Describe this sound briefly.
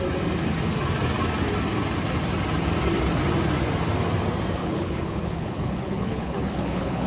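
Diesel locomotive pulling a passenger train into the platform, its engine running with a steady low drone that grows loudest as the locomotive passes.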